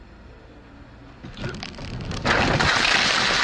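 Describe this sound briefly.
Car crashing into a wheel loader, heard from inside the car.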